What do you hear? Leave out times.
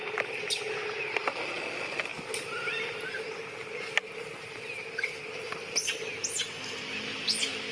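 Dry leaf litter rustling and crackling in short sharp clicks as macaques move and play on the forest floor, over a steady background hum.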